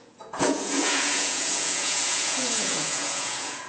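Tank toilet flushed: a click of the handle about half a second in, then a loud rush of water for about three seconds that begins to fade near the end.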